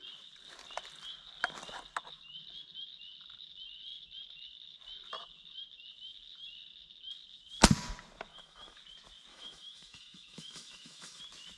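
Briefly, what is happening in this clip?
Steady night chorus of calling frogs and insects.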